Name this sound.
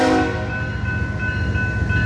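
train horn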